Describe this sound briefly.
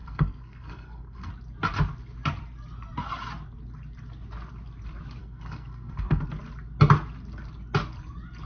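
A spoon scraping thick meat sauce out of a skillet in a run of repeated strokes.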